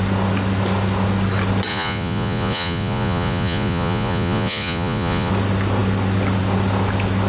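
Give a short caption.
Metal fork and spoon clinking and scraping against a plate in a dozen or so short sharp clicks, with the slurping of noodles being eaten, over a steady low hum.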